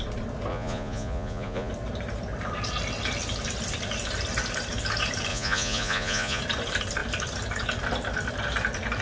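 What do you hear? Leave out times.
Hot oil sizzling and crackling in a pot as wonton-wrapped tacos finish frying and are lifted out with tongs.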